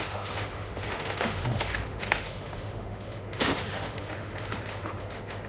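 Monkey chewing dried banana: scattered soft clicks and crunches over a low steady hum, with a sharper crunch about three and a half seconds in.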